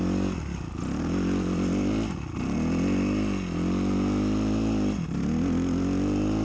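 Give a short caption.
Enduro dirt bike engine ridden through deep snow.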